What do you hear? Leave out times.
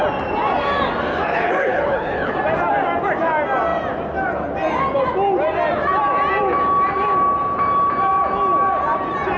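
Crowd of spectators in a large hall, many voices talking and calling out at once during an amateur boxing bout.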